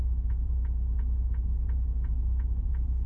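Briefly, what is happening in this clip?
Semi truck's diesel engine idling steadily, heard inside the cab as a constant low hum, with a fast, regular ticking over it.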